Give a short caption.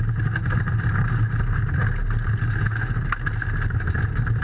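Rally car engine running at speed, heard from inside the cabin, loud and steady.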